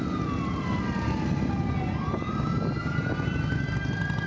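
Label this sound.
siren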